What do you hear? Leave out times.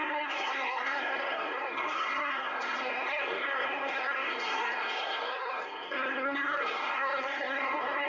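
Full peal of an eight-bell ring tuned in B-flat (Pruneri bells of 1911, the B-flat and C bells recast by Cavadini in 1954), all bells swung freely together on wheels in the Italian 'a distesa' manner. The strikes of the different bells overlap continuously in a dense, loud clangour of many pitches.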